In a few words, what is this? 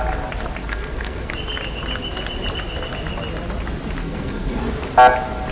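car horn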